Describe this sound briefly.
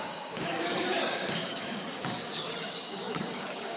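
Basketball sneakers squeaking on a gym court in short high chirps, over a murmur of distant voices in a large hall.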